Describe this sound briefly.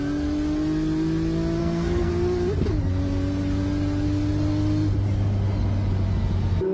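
Turbocharged Toyota 2JZ straight-six in a BMW E30 pulling hard through the gears, heard from inside the cabin.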